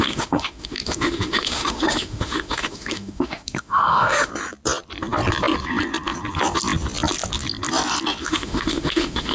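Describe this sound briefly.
Close-miked chewing of creamy, sticky noodles with a spicy topping: wet smacking mouth sounds with many small sharp clicks, unbroken by speech.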